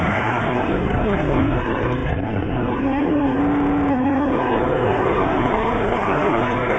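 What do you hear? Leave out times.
358 small-block V8 of a dirt modified race car, heard on board at racing speed: the engine note climbs and falls again and again as the throttle goes on along the straights and eases off for the turns.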